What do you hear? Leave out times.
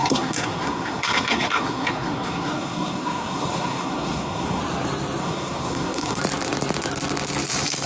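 Hot oil sizzling in a steel wok as whole spices and a green chilli fry, and cut green beans and diced potatoes fry while a metal spatula stirs and scrapes against the pan.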